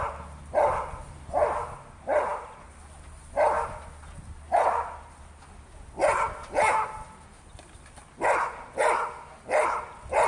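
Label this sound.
dog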